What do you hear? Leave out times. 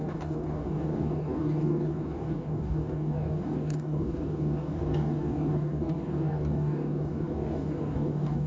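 Steady cabin drone inside a taxiing Boeing 737-700.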